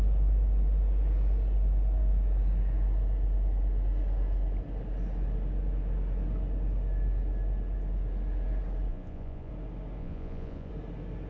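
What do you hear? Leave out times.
Cab interior sound of a Scania P280 truck on the move, powered by a biogas bus engine.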